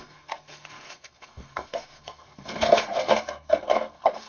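Hands rummaging over the floor of a small rock cave while searching for a hidden geocache: irregular clicks, scrapes and rustles, sparse at first and busier and louder from about halfway in.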